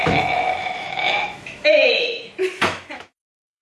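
Young women's voices drawn out in goodbye. About two seconds in comes a loud vocal sound that falls steeply in pitch, followed by two short vocal sounds. The sound then cuts off abruptly just after three seconds.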